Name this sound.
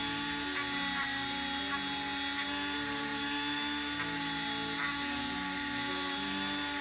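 rotary tool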